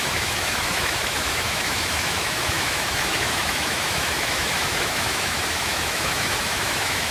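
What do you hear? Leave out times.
Water-wall fountain: a sheet of water falling from a ledge into a shallow basin, a steady splashing rush.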